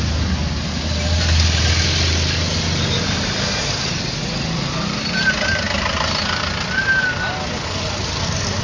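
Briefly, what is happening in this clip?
Road traffic on a bridge: motor vehicles rumbling past.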